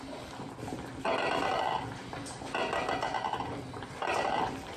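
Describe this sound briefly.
Dishware and utensils handled on a kitchen counter.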